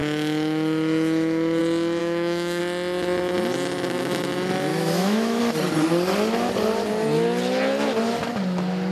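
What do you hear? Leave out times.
Drag-race car engines revving and running.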